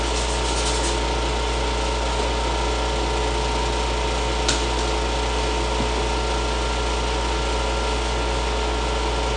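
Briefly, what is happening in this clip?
Window air conditioner running with a steady hum and a faint steady whine.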